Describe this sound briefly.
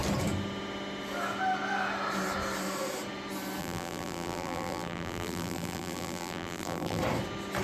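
Carpathian SMSA 110 semi-automatic sawmill running with a steady mechanical hum and whine.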